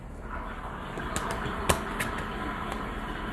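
Tarot cards being shuffled by hand: a soft, steady rustle with a few light clicks of cards knocking together.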